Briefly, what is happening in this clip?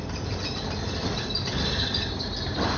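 Scania K310UD double-decker bus on the move, heard from inside: steady engine and road noise with a fast, high-pitched ticking over it.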